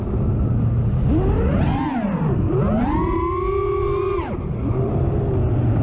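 Supafly Flipmode FPV quadcopter's T-Motor F60 Pro II 2500kv brushless motors and propellers whining. The pitch drops sharply each time the throttle is chopped during a flip or dive, then climbs back to a high steady whine as it is punched again, three times.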